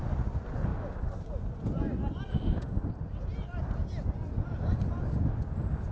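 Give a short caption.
Open-air football pitch ambience: indistinct voices of players and onlookers shouting, over a steady low rumble of wind on the microphone.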